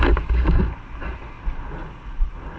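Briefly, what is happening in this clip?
Wind rushing over the microphone of a motorcycle on the move.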